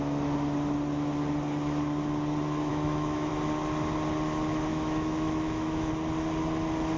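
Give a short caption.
Center-console boat running across the water at speed.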